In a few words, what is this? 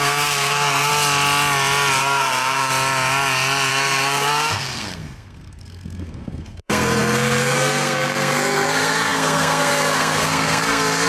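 tractor engine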